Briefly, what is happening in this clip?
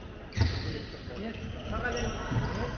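A handball bouncing on a wooden sports-hall floor as players dribble, with footsteps and players' and spectators' voices echoing in the large hall.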